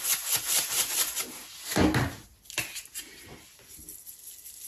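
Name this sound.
pepper grinder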